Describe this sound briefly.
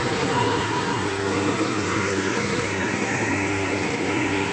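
Diesel engines of parked seismic vibrator trucks idling: a steady low drone with a constant higher whine.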